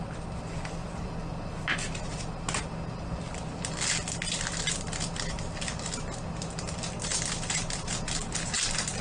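Trading cards and plastic packaging being handled: scattered crinkles, rustles and sharp ticks, busiest in the second half, over a faint steady low hum.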